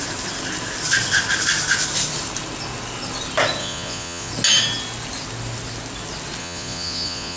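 Water at a rolling boil in a nonstick pan while vermicelli is tipped in, with light clinks about a second in, then a metal perforated ladle knocking against the pan: one sharp, ringing knock near the middle is the loudest sound.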